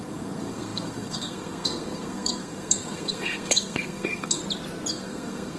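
Cockatiels chirping: a scattering of short, high, falling chirps starting about half a second in, some coming in quick pairs.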